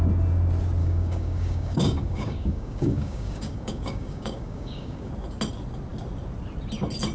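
China plates, a cup and metal cutlery clinking on a table as breakfast is set down and eaten: scattered light clinks, the loudest about two seconds in, with a quick cluster near the end.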